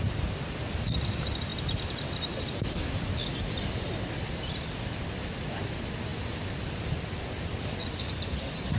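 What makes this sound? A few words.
outdoor ambience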